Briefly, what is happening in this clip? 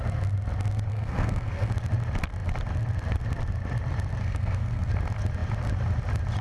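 Traxxas Slash VXL RC truck driving over pavement, heard from a camera strapped to its chassis: a steady low rumble with many rattling knocks from the chassis and wheels.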